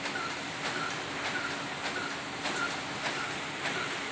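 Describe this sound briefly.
Hamburger box erecting machine running.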